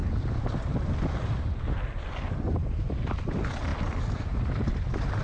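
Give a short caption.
Wind buffeting the microphone of a camera on a downhill mountain bike at speed, with the tyres rolling over dirt and repeated knocks and rattles from the bike over bumps.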